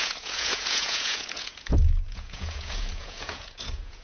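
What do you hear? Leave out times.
Paper sandwich wrapper crinkling and rustling as a biscuit is unwrapped and handled.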